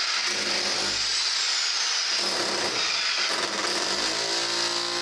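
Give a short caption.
Electric rotary hammer with a chisel bit hammering into a concrete wall, running steadily.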